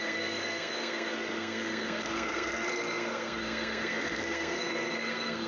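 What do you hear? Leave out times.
Shark Rocket upright vacuum cleaner switched on.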